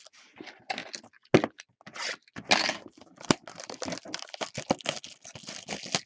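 Foil wrapper of a trading-card pack being torn open and crinkled by hand: an irregular crackle with a couple of sharp clicks.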